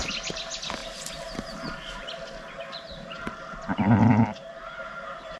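A sheep bleats once, a short low call about four seconds in.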